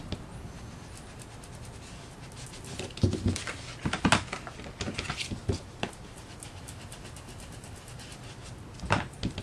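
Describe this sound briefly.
Scattered soft taps and scuffs of a makeup sponge being dabbed on an ink pad and rubbed around the edges of a cardstock card front, over a steady low hum.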